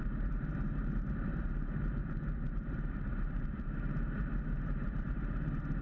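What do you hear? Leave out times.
Ford Mustang cruising at highway speed, heard from inside the cabin: a steady engine and exhaust drone with tyre and road noise, holding an even pitch with no revving.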